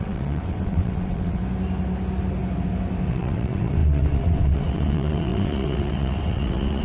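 Steady low hum of motor-vehicle engines and traffic, with a faint high whine over it. A stronger low rumble swells briefly about four seconds in.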